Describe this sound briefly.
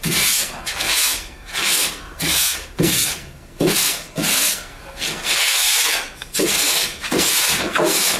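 Hand sanding over cured finishing glaze and body filler on a car's lower body panel with a small sanding pad.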